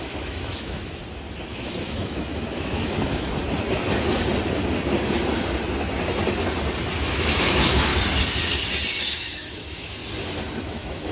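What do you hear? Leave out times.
CSX freight train cars rolling past close by, with a steady rumble of steel wheels on the rails and a clickety-clack over the rail joints.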